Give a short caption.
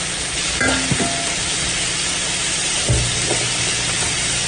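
Red onions and garlic sautéing in butter and lemon juice in a nonstick skillet, with a steady sizzle.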